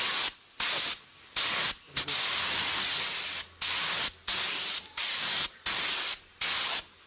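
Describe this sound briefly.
Compressed-air paint spray gun hissing in one steady pass.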